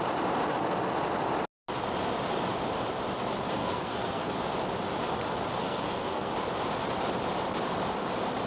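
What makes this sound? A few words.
car road noise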